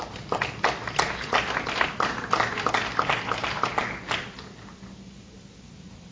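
Scattered applause from a handful of people, with separate hand claps audible, dying away about four and a half seconds in.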